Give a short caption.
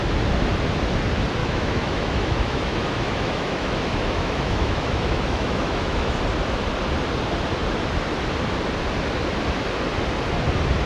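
Rough surf breaking and washing in a steady rush of noise.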